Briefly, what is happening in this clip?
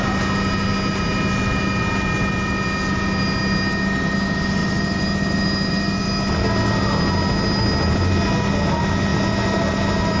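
Small helicopter in flight, heard from inside the cabin as a steady engine and rotor drone with constant whining tones.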